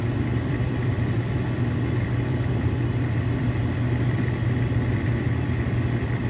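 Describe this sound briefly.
York gas furnace running steadily with its burners firing: a constant low hum of motors and flame.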